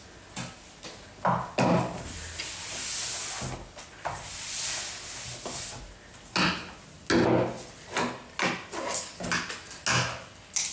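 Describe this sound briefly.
Handling noise of a flower arrangement in a wicker basket: rustling foliage and stems with irregular sharp clicks and knocks.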